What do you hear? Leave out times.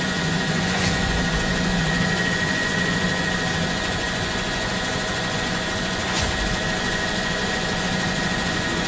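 Helicopter turbine engine and rotor running steadily: a constant drone with a low hum and a high, level whine.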